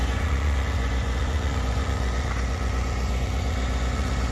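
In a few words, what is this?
motorcycle engine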